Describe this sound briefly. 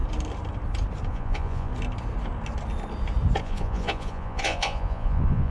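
Hands working stiff electrical wires and a hand tool inside a metal time-switch box: scattered small clicks, taps and light metallic rattles, over a low steady rumble.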